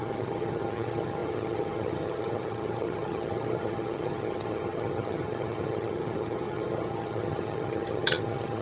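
Steady mechanical hum with several fixed tones, with a single sharp click near the end.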